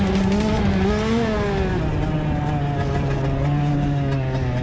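Small motocross dirt bike engine under riding, heard from the on-board camera: the revs climb to a peak about a second in, then drop and hold steady.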